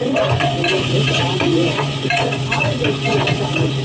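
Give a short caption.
A spatula scraping and knocking irregularly against a black pot on a gas stove, stirring potato and eggplant as they fry.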